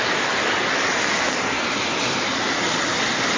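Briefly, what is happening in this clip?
Flash-flood torrent of muddy water rushing down a village street: a loud, steady roar of water that does not let up.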